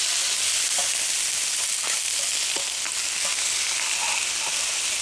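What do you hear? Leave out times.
Chicken drumsticks sizzling on a hot cast-iron cauldron-lid griddle, with scattered small clicks and pops as metal tongs turn the pieces.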